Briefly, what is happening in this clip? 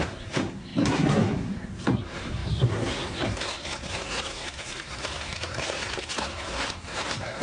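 Hands rummaging through paper and small cardboard boxes on a shelf and in a wooden drawer: paper crinkling and rustling, with many short knocks of boxes and wood.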